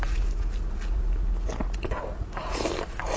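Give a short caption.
Close-miked eating of braised fish in sauce: chewing with many short, irregular wet clicks and lip smacks, over a steady low hum.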